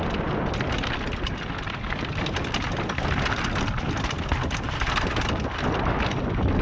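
Mountain bike rolling fast down a rocky, gravelly trail: tyres crunching over loose stones and the bike rattling with dense quick clicks over the rock, with wind buffeting the microphone.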